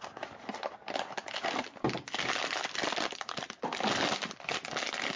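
Cardboard blind box being torn open by hand with a few sharp tearing clicks, then the foil bag inside crinkled and ripped open, a dense crinkling from about two seconds in until near the end.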